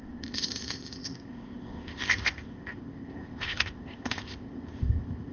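Two halves of a plastic toy watermelon slice handled: a short rasp of their hook-and-loop fastener being pulled apart about half a second in, then a few light plastic clicks and taps and a soft thump near the end.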